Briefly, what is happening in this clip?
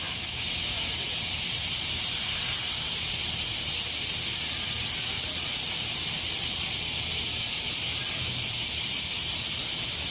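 Steady, unbroken hiss with a low rumble underneath, with no distinct events.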